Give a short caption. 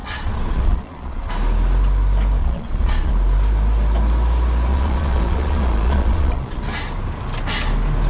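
M936A2 5-ton wrecker's Cummins six-cylinder turbo diesel heard from inside the cab as the truck pulls out and drives off.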